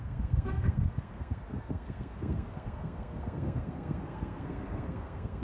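A NOHAB diesel locomotive's horn gives one short, distant toot about half a second in. Wind rumbles on the microphone throughout.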